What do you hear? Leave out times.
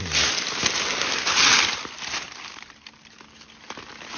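Dry fallen leaves crunching and rustling underfoot, in several loud surges.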